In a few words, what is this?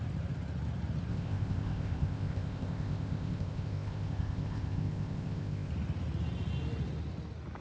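traffic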